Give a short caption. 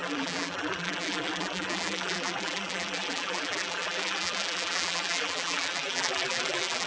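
Unlimited-class pulling tractor's twin supercharged V8 engines running flat out during a pull, a loud, dense, unbroken engine noise.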